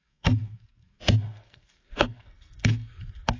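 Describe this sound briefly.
Hatchet chopping into a debarked log to cut a notch.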